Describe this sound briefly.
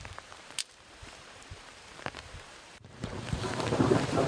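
Steady rain falling.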